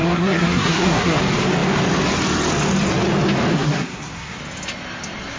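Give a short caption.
Jet airliner engines at takeoff power as the plane climbs away: a loud, steady rumble.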